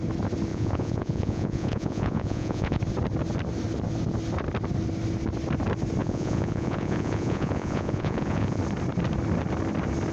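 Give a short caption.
Open motorboat's engine running steadily at speed, with water rushing against the hull and wind buffeting the microphone.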